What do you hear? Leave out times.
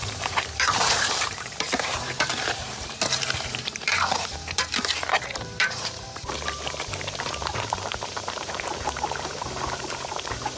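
Thick coconut-milk soup bubbling at a boil in an aluminium pot, a steady stream of small pops and blips.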